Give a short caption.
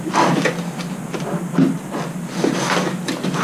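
Cardboard box and clear plastic packaging being handled during an unboxing: scattered scrapes, rustles and knocks.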